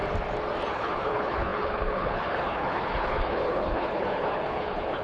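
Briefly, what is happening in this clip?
Airbus A321neo jet engines on the landing rollout, with a loud rumble early on and a whine that falls slowly in pitch as the engines wind down and the airliner slows.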